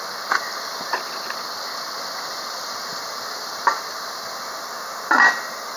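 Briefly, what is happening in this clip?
Spoon scraping and clinking against a cast-iron Dutch oven as hash browns, bacon and onion are stirred, with a faint sizzle underneath. About seven short knocks and scrapes.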